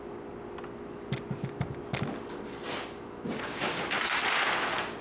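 Large paper plan sheets being handled: a few sharp crackles and taps, then, from a little past the middle, a couple of seconds of loud paper rustling and crinkling as a sheet is moved and turned over, over a faint steady hum.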